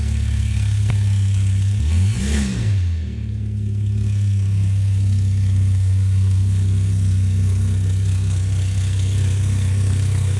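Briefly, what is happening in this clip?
2013 Volkswagen Jetta's 2.0-litre four-cylinder engine idling just after starting.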